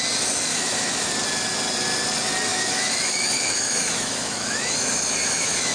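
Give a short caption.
Electric motors and rotors of a small Silverlit toy RC helicopter in flight, giving a high whine whose pitch rises and falls as the throttle changes.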